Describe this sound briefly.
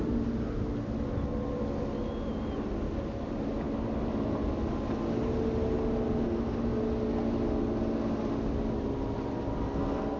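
Motorboat engines running, with several engine notes that shift in pitch as the throttle changes.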